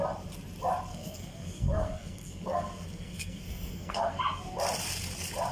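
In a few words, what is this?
dog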